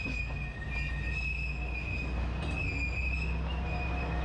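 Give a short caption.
Alishan Forest Railway train's wheels squealing in a high, steady tone on the tight curve of a wye track.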